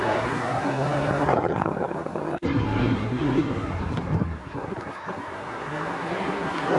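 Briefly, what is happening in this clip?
Sports car engines accelerating hard, revs climbing in steps through gear changes.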